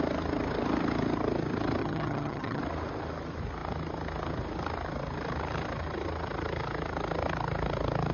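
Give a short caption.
Bell 429 twin-turbine helicopter hovering low and settling onto a helipad to land: steady rotor and turbine noise over a deep drone.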